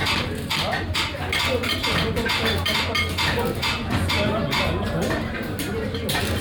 Souk Haddadine, Marrakesch, Marokko - metal workers, ambience
the souk of the metal worker seems to be separated in two areas, one for making the goods, the other one for selling them. the former is indeed more private and less decorative. however, workers are busy all over the place.
(Sony PCM D50, OKM2)
Marrakesh, Morocco